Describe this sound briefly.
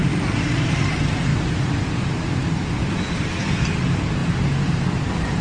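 Steady low rumble of street traffic and engines.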